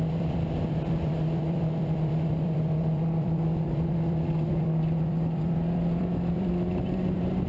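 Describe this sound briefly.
Vintage British race car's engine running hard on track, heard from the open cockpit over wind noise.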